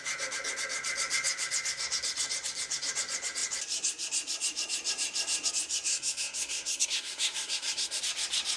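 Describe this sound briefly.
Jujube-wood handle blank pressed against a running narrow belt sander: a steady grinding hiss with a fast ticking that shifts in pitch a couple of times.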